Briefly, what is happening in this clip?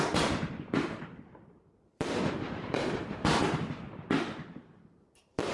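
Aerial fireworks bursting overhead: a rapid, irregular series of sharp bangs, each trailing off with a fading echo.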